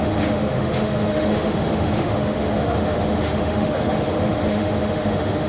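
Diesel Doosan forklift engine running steadily at idle, a constant low hum, with a few faint clicks over it.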